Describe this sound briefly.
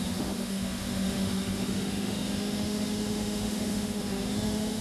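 Multirotor drone's motors and propellers buzzing steadily, the pitch shifting a little as it manoeuvres.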